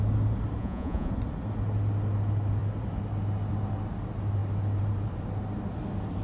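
Steady road noise inside a moving car: a low hum with tyre rumble that swells and eases slightly. There is a single brief click about one and a half seconds in.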